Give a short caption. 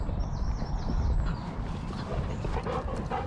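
Two dogs playing on grass, one panting, with a steady low wind rumble on the microphone.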